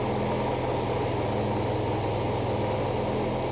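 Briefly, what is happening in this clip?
MTD lawn tractor's engine running steadily, on its first run after sitting through the winter.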